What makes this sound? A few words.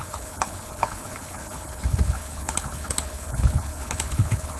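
computer keyboard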